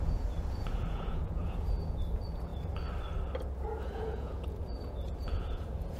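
Small birds chirping, short high calls repeated throughout, over a steady low hum.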